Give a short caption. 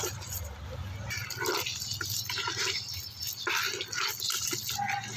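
A hand squeezing and kneading a wet mash of banana peels and oilcake in a plastic bucket.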